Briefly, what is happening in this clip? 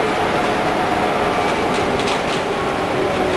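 Leyland Lynx single-deck bus's diesel engine running under way, heard inside the cab as a steady drone mixed with road noise, with a few short clicks and rattles.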